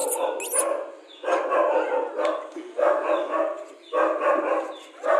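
Rajapalayam puppies crying, a string of drawn-out pitched yelps, roughly one a second.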